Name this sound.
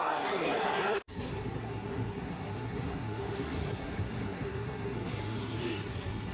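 traffic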